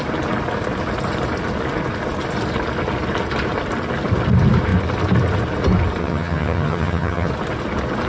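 Squid and tomatoes boiling in their sauce in a frying pan, giving a steady bubbling hiss. A few louder low pops come around the middle.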